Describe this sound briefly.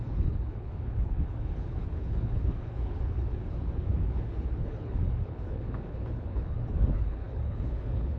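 Steady low rumble with an even hiss over it and no distinct events.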